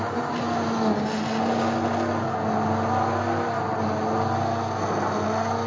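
Hand-held immersion blender running steadily in crêpe batter in a glass bowl, a continuous motor hum whose pitch wavers slightly as the blade works the flour, eggs and milk together.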